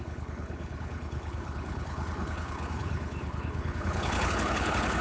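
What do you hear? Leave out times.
Go Devil mud motor running at low speed, a steady low engine hum.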